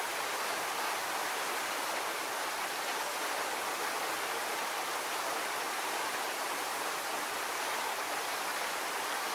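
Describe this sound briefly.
Waterfall: water pouring and splashing in a steady, unbroken rush, more hiss than rumble.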